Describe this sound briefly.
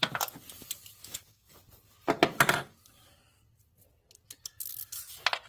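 Metal hand tools clinking and clicking on engine parts as a wrench works bolts loose: irregular sharp clicks.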